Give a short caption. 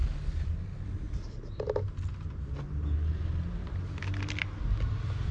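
Steady low rumble of wind buffeting the microphone of a handheld action camera.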